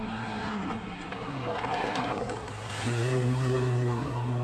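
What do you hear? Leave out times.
First-generation BMW MINI rally car driven flat out: the engine revs climb through the gears, drop on each lift or shift, and climb again, repeatedly. Tyres squeal through the corners at times.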